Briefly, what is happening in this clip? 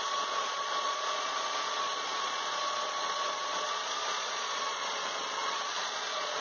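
Corded electric chainsaw starting up and cutting down through a log.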